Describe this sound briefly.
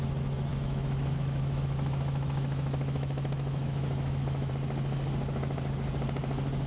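Robinson R44 Raven II helicopter in flight, heard from inside its cabin: a loud, steady drone of its Lycoming IO-540 six-cylinder engine and rotors, with one strong low hum that does not change.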